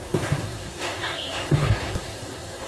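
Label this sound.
embroidery needle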